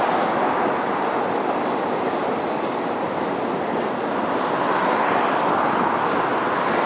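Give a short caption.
A Florida East Coast Railway freight train's loaded rock hopper cars rolling steadily across a river trestle, a continuous rumble of wheels on rail with some clickety-clack.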